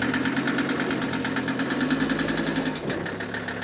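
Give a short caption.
A 1981 Mercedes 300TD's OM617 five-cylinder diesel running and being revved up and down in repeated swells as the car drives up a trailer's ramps.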